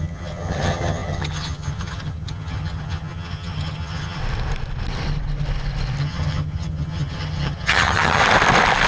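Typhoon wind buffeting the microphone with a steady low rumble, over the wash of heavy surf breaking against a seawall. About seven and a half seconds in, a louder rushing hiss of breaking water and spray lasts about a second and a half.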